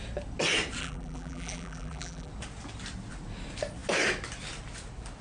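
A tabby cat sneezing twice, short sharp sneezes about three and a half seconds apart.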